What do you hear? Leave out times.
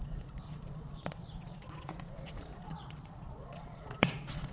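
Knife and hands working whole carp on a wooden cutting board: soft scraping and handling, with a few sharp knocks on the board. A steady low hum runs underneath.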